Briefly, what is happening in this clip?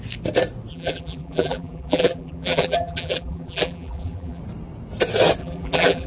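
Flat-bladed shovel chopping and scraping into loose, freshly tilled garden soil.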